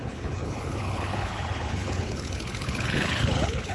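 A steady low mechanical hum at a riverside, with people chatting in the background; the voices come up a little about three seconds in.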